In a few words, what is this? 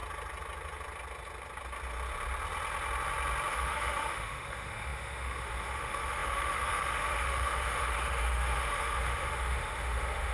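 diesel engine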